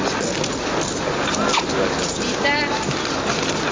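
Footsteps clicking on stone paving with a murmur of distant voices. About halfway through come two brief high-pitched calls: a single up-and-down note, then a quick warble.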